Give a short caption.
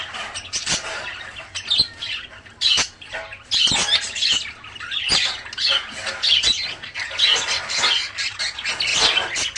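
Budgerigars chattering: quick high chirps and warbles mixed with short harsh squawks, in busy runs with brief lulls.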